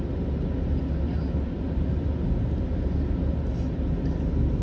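Steady low rumble of engine and road noise heard inside a moving vehicle's cabin.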